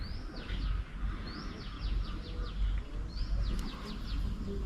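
A songbird singing the same short phrase three times, about a second and a half apart: a quick rising note followed by a fast run of falling notes. Faint, over a low steady rumble.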